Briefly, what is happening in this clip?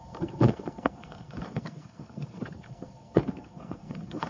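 Irregular sharp clicks and knocks over a low rumble.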